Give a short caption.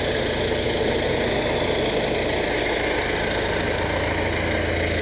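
John Deere 310D backhoe loader's diesel engine idling, a steady low hum.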